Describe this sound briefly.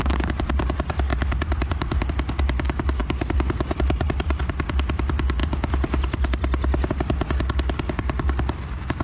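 Fireworks display: dense volleys of launches and bursting shells with crackling.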